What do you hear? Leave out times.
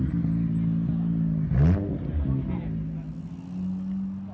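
Car engines revving and driving past close by, their pitch repeatedly rising and falling. There are two sharp bangs.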